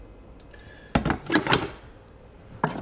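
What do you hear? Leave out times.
Hot coffee poured from a glass drip-coffee-maker carafe into a stainless steel tumbler, a steady low pouring sound.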